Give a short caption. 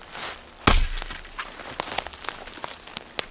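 Small axe chopping a thin birch branch on a tree stump.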